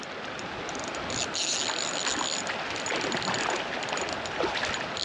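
Fishing reel being cranked, a clicky whirring ratchet sound twice, for about a second from one and a half seconds in and again near the end, over the steady rush of the stream.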